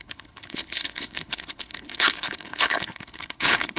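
Foil wrapper of a Topps Chrome baseball card pack being torn open and crinkled by hand: a dense crackle, with louder rips about two seconds in and near the end.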